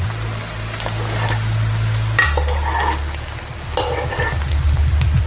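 Sausage slices sizzling in a nonstick frying pan as a metal spoon stirs and pushes them around, with sharp clinks of the spoon against the pan, the loudest about two seconds in and another about three and a half seconds in.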